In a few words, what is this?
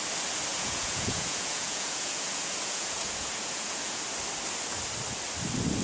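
hiss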